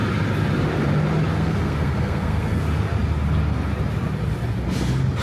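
Street traffic: a steady low rumble of vehicle engines, with a brief hiss about four and a half seconds in.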